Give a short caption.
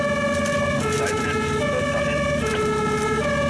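German two-tone fire-engine siren (Martinshorn) alternating steadily between two notes, heard from inside the truck's cab. The truck's engine rumbles underneath.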